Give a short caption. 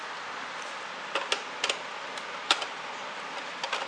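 Scattered plastic clicks and knocks from an Epson L-series ink tank printer being handled and taken apart, its casing, ink tank unit and frame bumping and rattling at irregular moments over a steady hiss.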